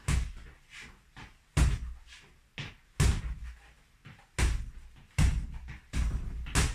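Boxing punches landing with sharp smacks, single blows about every second or so, then a quicker run of hits in the last two seconds.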